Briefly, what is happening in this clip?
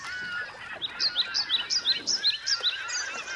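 Many birds calling at once, short chirps and arched call notes overlapping in a dense chorus.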